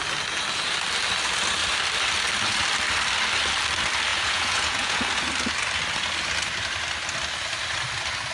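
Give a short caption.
Märklin HO-scale SNCF BB 9278 electric locomotive model hauling stainless-steel express coaches, giving a steady rolling noise of motor and wheels on the track.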